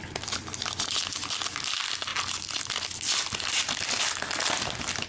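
Wrapper of a trading-card pack crinkling and tearing as it is opened, a dense run of crackles that stops shortly before the end.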